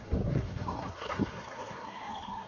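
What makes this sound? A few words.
dog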